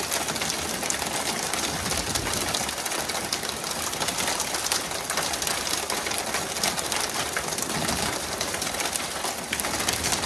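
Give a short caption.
Tuna fishing boat's engine running steadily under a constant hiss of water spray and splashing, with low rumbles that swell now and then.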